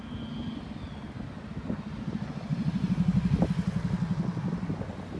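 A nearby engine running with a low, rapidly pulsing note, getting louder toward the middle and then cut off suddenly near the end.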